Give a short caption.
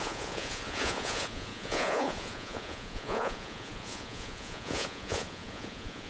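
Zipper of a nylon down puffer jacket being done up in a few short rasping pulls.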